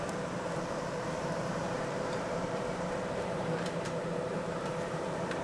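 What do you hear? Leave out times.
A steady machine hum with several constant tones over a noisy rush, like a motor or fan running without change, with a few faint clicks.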